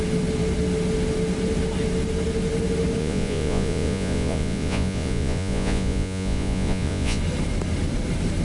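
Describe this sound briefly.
Inside the cabin of a Boeing 777-300 with Rolls-Royce Trent engines: a steady low engine rumble.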